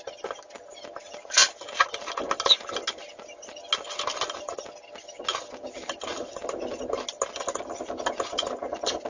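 Hands lifting soft, cream-soaked crepes out of a glass dish and laying them into a glass bowl: scattered light taps and clicks against the glassware, the sharpest about one and a half seconds in, over a faint steady hum.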